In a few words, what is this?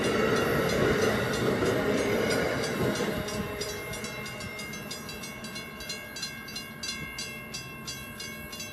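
passenger train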